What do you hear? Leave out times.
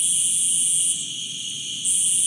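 Cicadas singing.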